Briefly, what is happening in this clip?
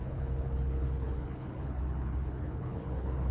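A trawler's single John Deere diesel running at low speed as a steady low rumble, with a bow thruster whining over it.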